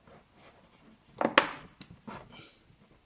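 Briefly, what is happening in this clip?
Hands handling a clear plastic spout fitting in a hole cut in a black plastic drum: soft rubbing on the plastic and light clicks.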